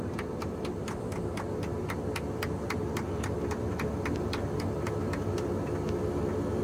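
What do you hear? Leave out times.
Inside the cabin of a British Aerospace Jetstream 32, its Garrett TPE331 turboprops running steadily as the aircraft rolls out on the runway after landing.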